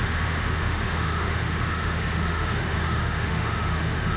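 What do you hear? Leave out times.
Towbarless aircraft pushback tractor's engine running steadily, heard from inside its cab.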